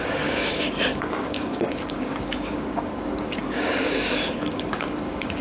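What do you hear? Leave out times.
Close-up wet squishing and squelching of rice and mutton curry gravy being squeezed and mixed by hand, in several short spells, with many small sticky clicks and smacks in between.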